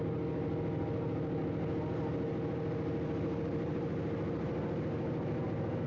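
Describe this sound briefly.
The engine of the Garinko icebreaker sightseeing boat running steadily under way, with water churning in its propeller wash.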